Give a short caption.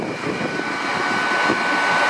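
Hitachi class 800 bi-mode train at the platform with its underfloor diesel engines running: a steady engine rumble with a high, even whine over it.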